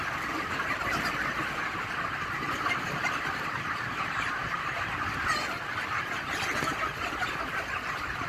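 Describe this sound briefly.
Dense, steady din of a large flock of broiler chickens calling all at once, a continuous high chatter with no pauses.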